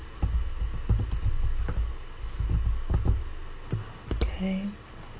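Typing on a computer keyboard: an irregular run of key clicks and light thuds.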